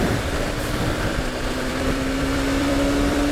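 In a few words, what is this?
motorcycle engine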